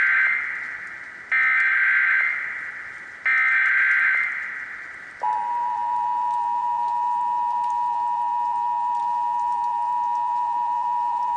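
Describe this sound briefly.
Emergency Alert System alert: faint hiss.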